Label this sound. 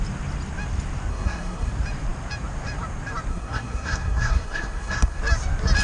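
goose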